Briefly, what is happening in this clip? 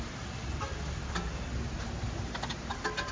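Steady low background rumble with a few clinks and knocks of steel bowls and pots.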